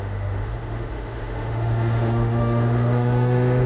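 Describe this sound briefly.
Honda H23A1 2.3-litre four-cylinder engine of a 1996 Prelude Si, heard from inside the cabin while driving, with road noise.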